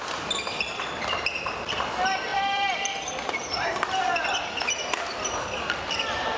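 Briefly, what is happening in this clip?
Badminton doubles rally in a large hall: repeated sharp racket hits on the shuttlecock, with sneakers squeaking on the wooden court floor and voices in the hall.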